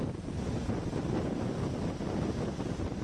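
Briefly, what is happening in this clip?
Steady wind noise buffeting the microphone over the low rumble of a bus driving along a road.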